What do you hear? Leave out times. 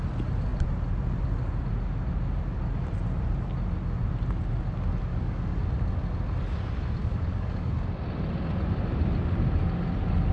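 Hino 268 box truck's diesel engine idling steadily.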